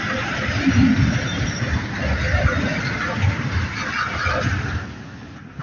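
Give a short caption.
Freight train of open box wagons rolling slowly past, the wagons' wheels squealing high and metallic over a steady rumble of wheels on rail.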